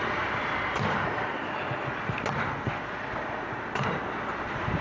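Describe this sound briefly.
Volcano mine dispensing system on a moving army truck firing mine canisters.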